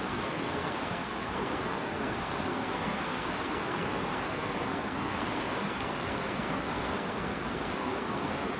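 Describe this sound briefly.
Bow wave of a large ship rushing and splashing steadily as the hull cuts through the sea.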